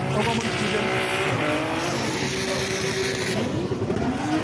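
Drift car's engine held high in the revs while its rear tyres spin and squeal sideways, making thick smoke; the revs drop briefly about three and a half seconds in and then climb again.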